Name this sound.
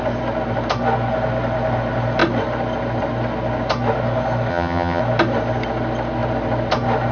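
electric motor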